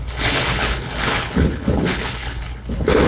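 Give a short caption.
Thin plastic bags rustling and crinkling in irregular bursts as fruit is pulled out of them, with a few dull knocks of fruit and trays set down on a table.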